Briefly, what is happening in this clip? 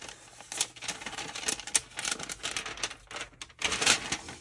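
Paper window envelope with a plastic window film being handled and flexed.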